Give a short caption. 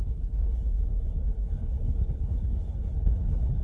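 Express train passing close by at speed.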